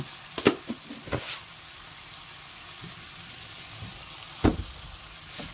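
Insect pupae frying in fat in a pan with a steady sizzle. Several sharp clicks and knocks come in the first second and a half, and a louder knock comes just before five seconds in.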